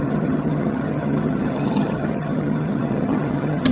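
Steady low room hum, with a few faint short sounds as coffee is sipped from a ceramic mug, about two seconds in and again near the end.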